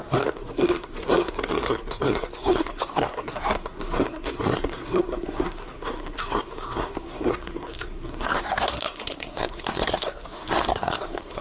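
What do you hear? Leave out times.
Biting and chewing on crunchy pink icy chunks.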